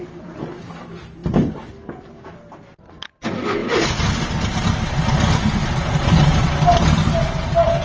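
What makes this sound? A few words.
car engine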